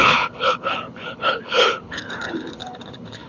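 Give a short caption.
A man breathing hard, catching his breath after a heavy lifting set: a run of short gasping breaths.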